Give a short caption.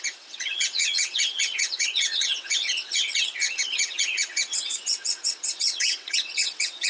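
Great spotted woodpecker nestlings begging for food from the nest hole.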